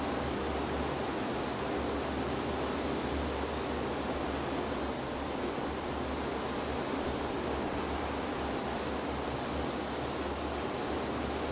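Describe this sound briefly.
Steady, even rush of air in a paint spray booth: the booth's ventilation running while a spray gun hisses out a coat of blue paint onto the grill.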